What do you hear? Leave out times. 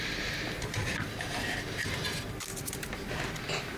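Small handling noises from a self-adhesive cable-tie mount being pressed onto a perforated metal power-supply case.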